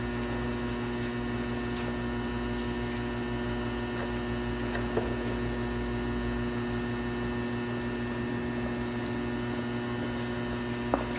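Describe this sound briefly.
Steady electrical hum made of several tones.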